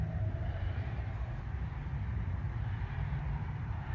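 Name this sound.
rumble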